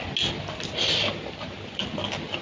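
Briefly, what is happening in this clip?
Close-up mouth sounds of a person eating a rice meal by hand: soft chewing, lip smacks and small wet clicks at irregular intervals.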